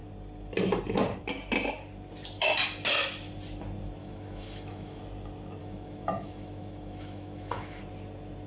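A frying pan and kitchen utensils clattering on a gas stove: two short runs of clinks and knocks about a half and two and a half seconds in, then two light taps as a pancake is worked with a spatula, over a low steady hum.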